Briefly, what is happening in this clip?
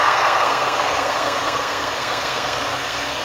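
Road traffic noise: a passing vehicle's tyre and engine noise, a steady rushing that fades slowly as it moves away.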